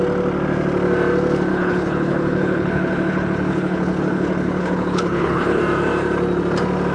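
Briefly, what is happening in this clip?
Kubota B2261 compact tractor's three-cylinder diesel engine and loader hydraulics running steadily under load while the front-loader ripper is worked into a tree stump.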